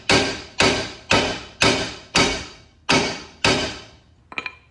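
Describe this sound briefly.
Hammer blows on the steering knuckle of a 2016 Nissan Versa, trying to shock the knuckle loose from the lower ball joint stud.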